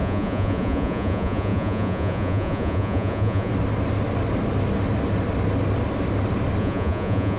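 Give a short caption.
Steady cockpit noise of a HondaJet on approach: the constant low hum of its GE Honda HF120 turbofan engines mixed with the rush of airflow over the cockpit.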